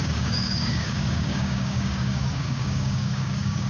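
Steady low engine-like rumble, even throughout, with a thin high steady whine over it and a brief faint chirp about half a second in.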